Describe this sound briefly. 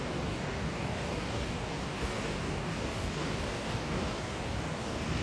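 Waterfall: a heavy flow of water plunging over a cliff lip into a pool, a steady, unbroken rushing with no change in level.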